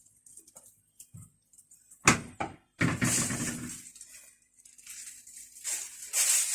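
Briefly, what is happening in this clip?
Plastic piping bag crinkling and rustling in the hand as kunafa batter is squeezed through it in thin strands.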